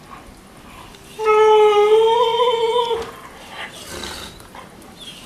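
A Weimaraner gives one long, high whining howl during a play-fight, starting about one and a half seconds in and lasting nearly two seconds, its pitch rising slightly. Soft scuffling of the dogs on the bedding can be heard around it.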